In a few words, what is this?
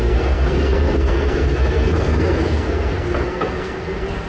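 vehicle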